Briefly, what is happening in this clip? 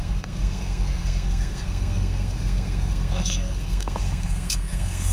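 Steady low engine and road rumble inside a moving vehicle's cabin. A few brief wavering pitched sounds come through.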